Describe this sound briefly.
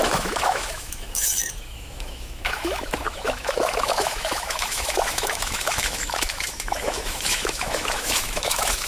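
Hooked rainbow trout thrashing at the surface of a small creek as it is played in, water splashing and sloshing irregularly.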